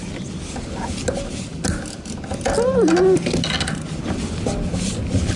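Scattered metallic clicks and clinks of a wrench working the nuts on an Allis-Chalmers HD6 steering clutch pack. A short vocal sound comes about halfway through.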